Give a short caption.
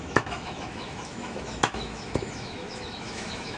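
Butcher's cleaver chopping goat meat on a wooden stump chopping block: four sharp chops, spaced unevenly, with birds chirping in the background.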